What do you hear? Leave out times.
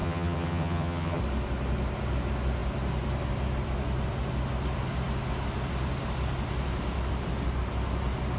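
Volvo bus driving along at a steady pace, its engine a constant low drone under road noise.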